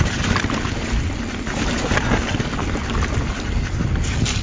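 Giant Trance mountain bike riding over a rocky, wet trail: a steady rumble of tyres with frequent clicks and rattles from the bike over the rocks, and wind buffeting the microphone.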